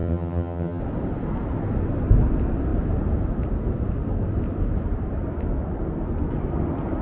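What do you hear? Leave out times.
Steady low rumble of city street traffic.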